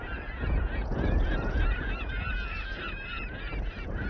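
A flock of birds calling, with many short overlapping calls over a low rumble. The sound cuts off abruptly near the end.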